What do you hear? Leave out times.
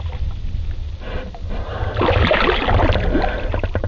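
Water sloshing and splashing right at the microphone as the camera is held at the surface beside a hooked redfish, with a low rumble and scattered knocks from the camera being handled in the water.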